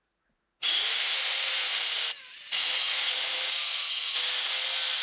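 About half a second in, an angle grinder fitted with a toothed circular saw blade starts cutting into a block of wood: a loud, steady motor whine mixed with the rasp of the blade's teeth in the wood.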